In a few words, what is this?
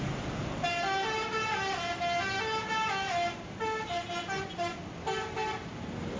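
bus horn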